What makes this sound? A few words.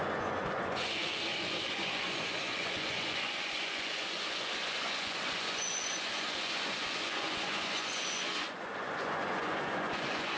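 circular sawmill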